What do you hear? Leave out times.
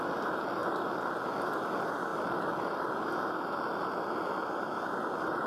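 Handheld gas blowtorch comes on abruptly and burns with a steady hiss of flame. It is heating an aluminium piston to expand it so the gudgeon pin will push through.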